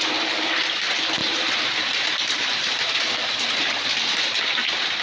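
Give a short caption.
Torrential rain pouring down: a steady rush of rainfall with close drops ticking and splashing.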